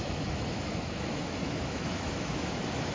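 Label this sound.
camera shutter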